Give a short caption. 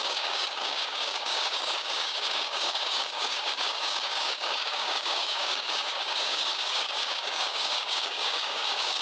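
Nashik dhol troupe drumming: many large double-headed dhols beaten together in a fast, dense, unbroken rhythm.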